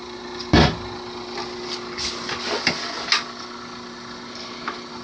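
BSR Quanta 720 turntable: a loud thump as the tonearm is lifted off the record, then a few light mechanical clicks and clunks as the arm is set back on its rest. A faint steady hum runs underneath.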